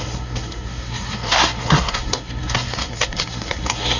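Wrapped trading card packs being handled and lifted out of a cardboard hobby box: light rustling and crinkling with small scattered clicks.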